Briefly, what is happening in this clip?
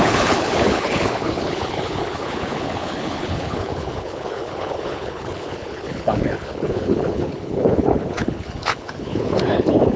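Ocean surf washing over a rocky shore, with wind buffeting the microphone.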